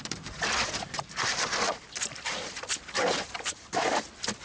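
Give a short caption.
Hand trowel scraping through wet concrete screed, scooping it from a plastic mortar tub and spreading and smoothing it over a trench: a long run of irregular scraping strokes.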